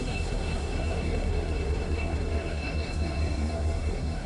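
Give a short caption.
EMD WDP4-class diesel-electric locomotive, with its two-stroke 16-cylinder engine, running slowly past at close range as the train enters the station.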